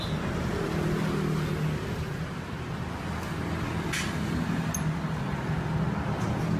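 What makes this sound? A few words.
edge banding machine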